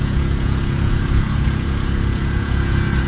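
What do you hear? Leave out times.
Vehicle engine idling steadily.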